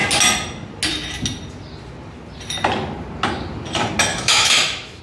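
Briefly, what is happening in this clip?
Repeated sharp metal-on-metal knocks and clinks as a clutch pressure plate is set and trued in a lathe's four-jaw chuck and the jaws are tightened.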